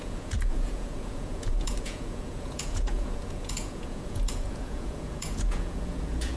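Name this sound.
computer keyboard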